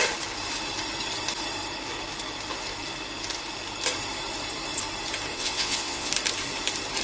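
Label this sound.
frying food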